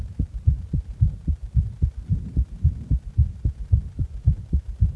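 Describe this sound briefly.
Human heartbeat recorded close to the chest: a steady run of low, muffled lub-dub thuds, from a heart just after drinking a Monster energy drink in the bath and being pressed on.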